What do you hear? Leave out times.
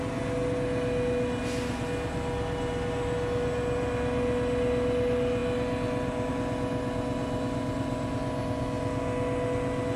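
KATO NK-3600 truck crane's diesel engine and hydraulics running steadily while the crane works a lifted load, with a steady whine over the engine's low hum.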